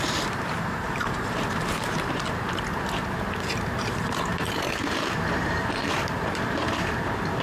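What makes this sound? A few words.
potato chips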